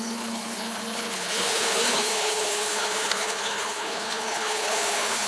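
DJI Phantom 3 quadcopter's propellers buzzing in flight overhead. The hum shifts in pitch and grows a little louder about one and a half seconds in.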